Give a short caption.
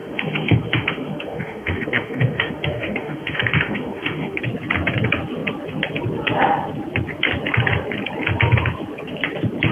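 Typing on a computer keyboard: a run of irregular keystroke clicks as a terminal command is keyed in.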